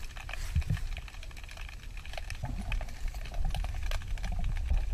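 Underwater sound on a scuba diver's camera: a low rumble of exhaled regulator bubbles, swelling and fading, with scattered sharp clicks and crackles throughout.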